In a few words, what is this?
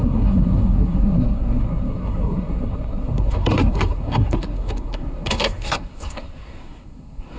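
car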